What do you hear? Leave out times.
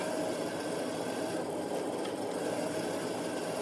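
Motor-driven roller mill running steadily while a hot Damascus steel billet is passed through its rollers to stretch it, with a few faint clicks along the way.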